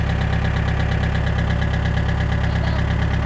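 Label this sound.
tractor engine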